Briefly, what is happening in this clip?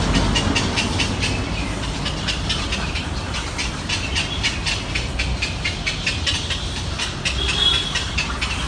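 Street traffic rumble.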